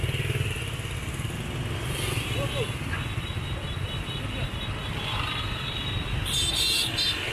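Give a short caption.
Motorbike and scooter traffic running past, a steady engine rumble.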